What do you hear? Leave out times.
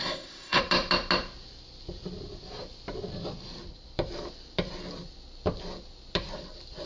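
Spatula stirring and scraping scrambled eggs in a cast iron skillet: irregular scrapes and clicks over a faint steady high hiss.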